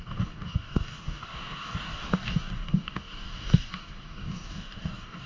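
Scattered light knocks and thumps at irregular intervals, the strongest about three and a half seconds in, over a steady hiss.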